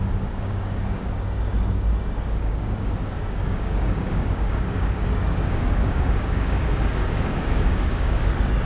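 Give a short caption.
Car driving in city traffic: steady engine hum with road and wind noise.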